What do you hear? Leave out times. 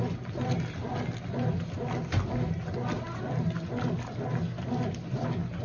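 Consul CWS12 12 kg washing machine running a jeans pre-wash: a steady low rumble with water and clothes churning and many irregular small knocks and clicks.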